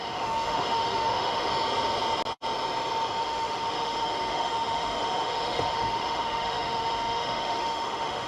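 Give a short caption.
Blowtorch flame burning steadily as it heats a steel tube in a vise: a continuous rush with a thin steady whistle.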